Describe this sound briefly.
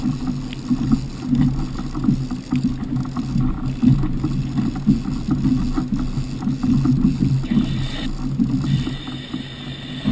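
Water lapping and splashing against the plastic hull of a pedal kayak on open sea, a steady low, uneven wash with small knocks.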